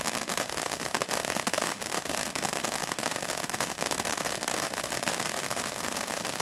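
Western Fireworks BA519 Hot Roll ground fountain burning: a steady spraying hiss of sparks, thick with dense crackling pops.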